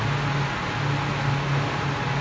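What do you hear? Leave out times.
Steady room noise: an even hiss over a low hum, with a faint steady whine above it and no distinct events.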